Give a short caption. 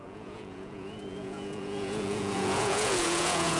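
Off-road desert race truck passing close at speed.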